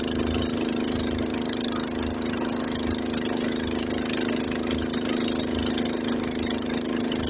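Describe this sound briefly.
Honda HS80 snowblower's engine running steadily while the machine clears snow, its auger and impeller throwing a plume of snow. The engine note stays even throughout.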